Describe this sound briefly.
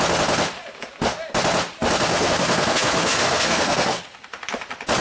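Heavy automatic gunfire at close range.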